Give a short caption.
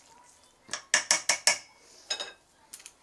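A fork and chopsticks clinking against a stainless steel mixing bowl and plate while a salad is stirred.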